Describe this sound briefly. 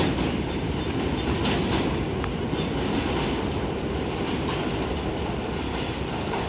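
R62 subway train pulling out and picking up speed.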